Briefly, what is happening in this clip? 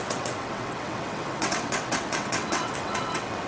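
Pneumatic robot arm moving under a 5 kg load: its control valves chatter in trains of rapid clicks, alternating with long hissing bursts of compressed air venting.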